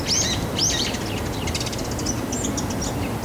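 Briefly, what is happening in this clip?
Male bull-headed shrike singing its subsong: a long, rambling run of short, high chirps and quick sweeping notes in irregular clusters.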